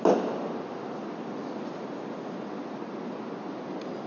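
Rear liftgate latch of a 2016 Dodge Grand Caravan released by hand: one sharp click just after the start, with a short ring after it, as the gate unlatches.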